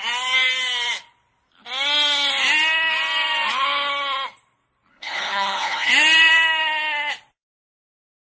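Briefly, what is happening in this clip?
Sheep bleating.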